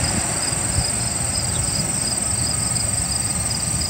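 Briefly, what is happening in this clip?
Insects chirping in a steady, evenly pulsing rhythm over a low outdoor rumble of wind.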